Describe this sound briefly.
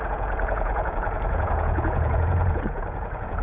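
Steady, muffled rushing and gurgling of water heard underwater through a GoPro's waterproof housing while snorkeling, with a low rumble beneath.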